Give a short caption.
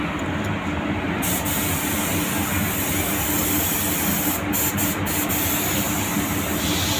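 Compressed-air gravity-feed spray gun hissing as it lays on the first, full coat of grey metallic car paint.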